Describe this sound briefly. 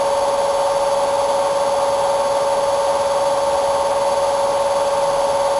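A steady electrical hum with a pitched whine held at one level throughout, over faint hiss. No brush or paper sounds stand out.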